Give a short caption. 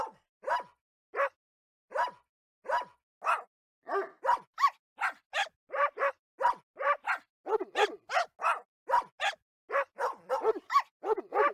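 Recorded dog barks from Google Search's dog easter egg, one short bark for each click of the paw button.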